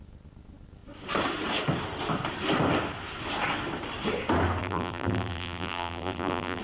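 Two people grappling and rolling on a padded mat. After a low hiss, a loud scuffle of clothing and bodies sliding on the mat starts suddenly about a second in. It runs with repeated knocks and a couple of heavier thuds of bodies hitting the mat about four and a half seconds in.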